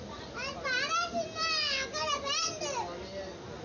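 High-pitched children's voices calling out, from about half a second in until about three seconds in.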